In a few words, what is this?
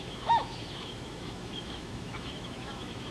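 bird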